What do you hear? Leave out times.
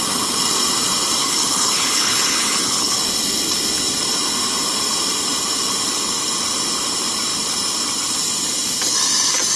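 Gas burner of a model steam boiler being lit.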